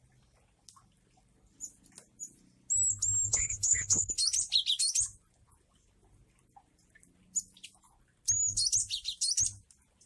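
Caged glatik wingko (cinereous tit) singing in two high-pitched bouts, about two and a half seconds in and again near the end. Each bout opens with a quick run of repeated, dipping notes and breaks into a fast, varied twitter. Single faint calls come in between.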